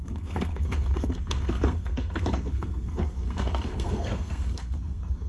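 Paper gift bag and tissue paper rustling and crinkling in quick, irregular crackles as items are pulled out and handled. A steady low hum runs underneath.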